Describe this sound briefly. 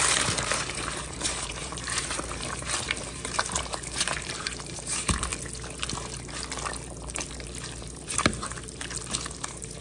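Wooden spoon stirring fresh spinach leaves into a pot of brothy tortellini soup in an enameled Dutch oven: wet sloshing with scattered light knocks of the spoon against the pot.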